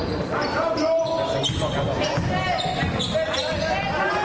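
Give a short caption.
Basketball game in a sports hall: a ball bouncing repeatedly on the wooden court amid players' and coaches' shouts and calls.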